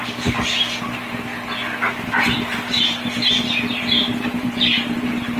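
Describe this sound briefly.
A young Cane Corso–Labrador puppy and a chocolate Labrador playing.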